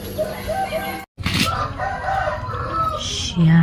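A rooster crowing in the background, with a short burst of a person's voice near the end.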